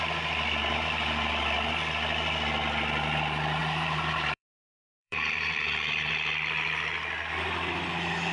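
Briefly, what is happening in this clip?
Komatsu PC200 hydraulic excavator's diesel engine running hard while the machine swings and works its boom, putting out black smoke.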